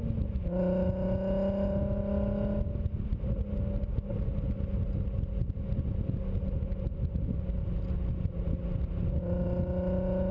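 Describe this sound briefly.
2004 VW R32's 3.2-litre VR6 through a BlueFlame non-resonated cat-back exhaust, pulling hard with a rising note.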